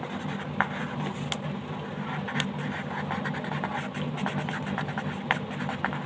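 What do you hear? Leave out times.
Colored pencil scratching on paper as a page is shaded in, with scattered small ticks and a steady low hum underneath.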